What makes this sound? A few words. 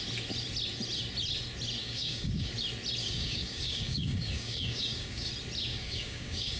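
bird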